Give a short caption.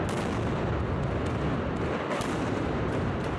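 Massed blank-firing arquebuses in a Moors and Christians gunpowder battle.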